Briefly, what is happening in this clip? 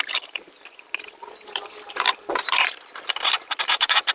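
A flat wooden stick rubbed rapidly back and forth along the cut edge of a plastic dish-soap bottle to smooth it, making quick rasping strokes.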